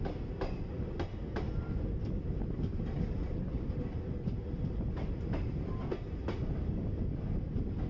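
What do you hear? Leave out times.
Passenger train running on the track, heard on board: a loud, steady rumble of wheels on rails, broken by irregular sharp clicks as the wheels pass over rail joints.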